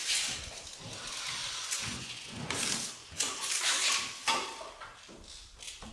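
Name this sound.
drywall trowel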